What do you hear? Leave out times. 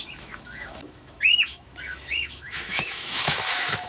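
Budgerigars chirping and chattering throughout.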